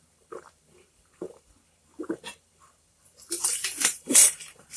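A man gulping from a bottle: three soft swallows about a second apart, then a breathy exhale and one sharp knock a little over four seconds in.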